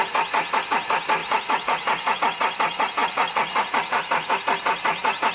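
Starter cranking the Mahindra Bolero Pickup's diesel engine in an even rhythm of about six compression pulses a second, without the engine catching. It is a no-start even though fuel has been bled through to the injection system.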